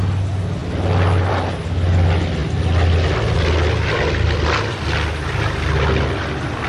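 North American B-25 Mitchell's two Wright R-2600 radial engines and propellers, a steady low drone as the bomber flies past overhead, swelling slightly now and then.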